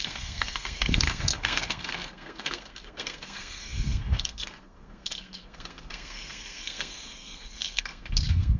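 Handling of an aerosol spray can and paper stencil sheets: irregular clicking, rattling and paper rustling. Gusts of wind rumble on the microphone in low surges, about a second in, midway and near the end.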